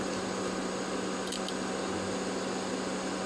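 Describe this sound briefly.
Small flat-blade screwdriver levering bucket-brigade delay chips up out of their IC sockets on a circuit board: a few scattered light clicks and scrapes.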